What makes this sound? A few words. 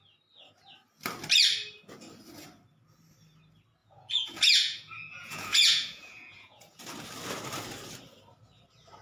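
parakeet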